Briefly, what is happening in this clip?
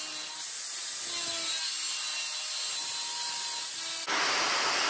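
Power tool cutting sheet metal along scribed lines.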